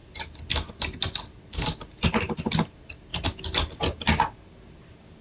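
Typing on a computer keyboard: a quick run of keystrokes for about four seconds, then it stops.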